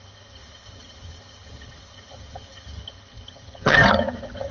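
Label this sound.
speargun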